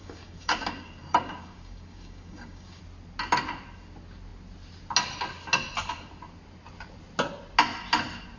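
Scattered metallic clicks and light knocks of a spanner working a braided oil cooler hose fitting as it is tightened, coming in small irregular clusters.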